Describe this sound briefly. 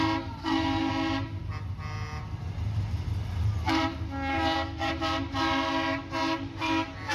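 Transporter trucks sounding their horns in a series of loud bursts of rapid toots with short gaps between, over the low rumble of diesel engines passing close by.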